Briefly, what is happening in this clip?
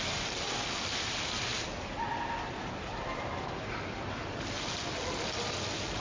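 Water-curtain fountain: rows of falling water splattering into the basin, a dense hiss like heavy rain.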